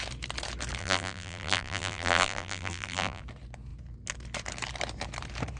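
Foil wrapper of an Upper Deck Artifacts hockey card pack being torn open and crinkled by hand, in two bouts of rustling with a short lull about three seconds in.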